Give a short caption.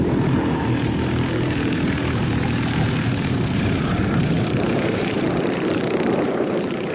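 Rental racing karts' small petrol engines buzzing as they lap past, their pitch rising and falling as the drivers ease off and accelerate through the corners.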